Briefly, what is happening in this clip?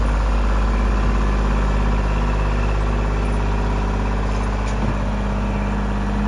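Kubota L2501 compact tractor's three-cylinder diesel engine running steadily while the front loader works loam.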